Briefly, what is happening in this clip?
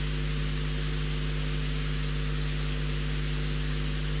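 Steady electrical hum with hiss from a nest-box webcam's microphone, unchanged throughout.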